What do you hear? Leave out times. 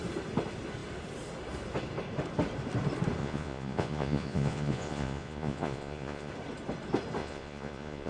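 A train running on the rails: a steady rumble with the clickety-clack of wheels over rail joints and irregular knocks.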